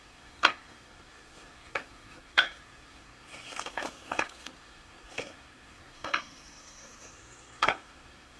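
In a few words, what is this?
clinking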